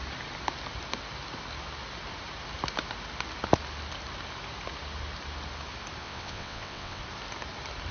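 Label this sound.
rain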